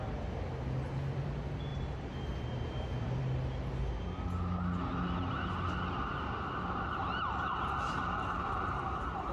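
An emergency vehicle siren sounds a steady high tone for about five seconds in the middle, over the continuous low rumble of vehicle engines running at a fire scene.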